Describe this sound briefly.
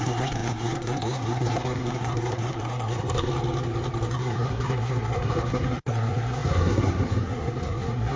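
Hennessey Venom F5's twin-turbo V8 idling with a steady low rumble.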